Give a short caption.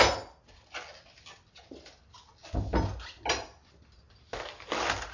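Washing at a kitchen sink: irregular clattering and splashing of things being handled under water.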